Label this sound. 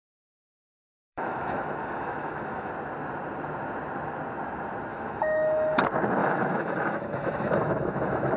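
car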